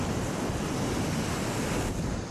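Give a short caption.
Loud, steady rush of river whitewater rapids at medium-high flow, heard from a kayak running them.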